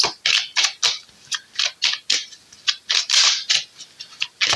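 A deck of oracle cards being shuffled in the hands: a run of crisp card slaps and flicks, about three a second in an uneven rhythm, the loudest a little past three seconds in.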